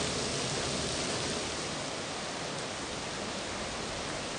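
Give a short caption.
Steady rush of heavy rain and wind with no distinct events.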